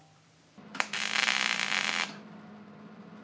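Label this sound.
welder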